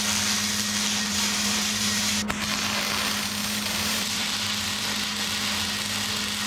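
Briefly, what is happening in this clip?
Wire-feed welding arc crackling steadily as a bead is laid on a steel axle truss.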